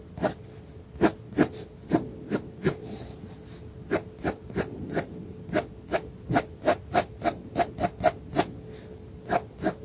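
HB graphite pencil flicking short, quick strokes across sketchbook paper, about two to three strokes a second, with a brief pause about three seconds in.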